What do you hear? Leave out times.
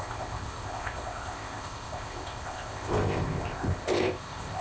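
Teeth being brushed with a manual toothbrush over a steady background hum.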